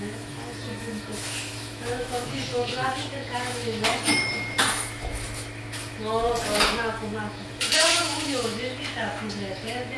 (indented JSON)
{
  "title": "SBG, Forn de Pa Griera - comprando pan",
  "date": "2011-07-22 11:00:00",
  "description": "Una escena habitual en el horno de pan del pueblo, con ese sonido característico de la máquina para cortar las rebanadas.",
  "latitude": "41.98",
  "longitude": "2.17",
  "altitude": "878",
  "timezone": "Europe/Madrid"
}